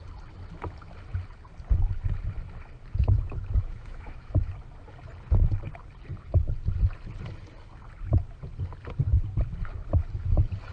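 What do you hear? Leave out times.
A Kevlar/carbon-fibre sea kayak under way on open water.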